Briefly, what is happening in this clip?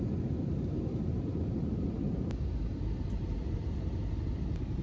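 Jet airliner cabin noise on final approach.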